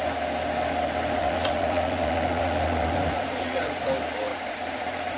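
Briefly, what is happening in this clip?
Chevrolet Corvette Stingray's 6.2-litre LT1 V8 idling with a steady hum.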